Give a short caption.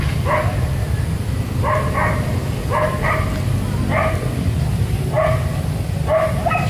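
A dog barking repeatedly, short yaps in clusters of one to four, over a steady low rumble.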